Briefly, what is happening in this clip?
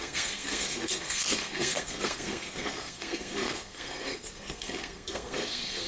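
Potato chips being bitten and chewed: faint, irregular crunches and crackles.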